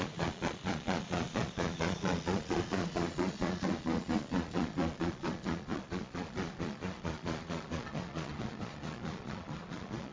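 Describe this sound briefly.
Steam locomotive hauling a passenger train, working hard.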